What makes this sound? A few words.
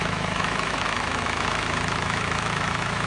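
reciprocating saw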